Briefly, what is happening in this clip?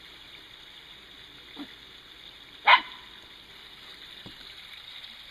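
Toy Fox Terriers moving and digging in snow.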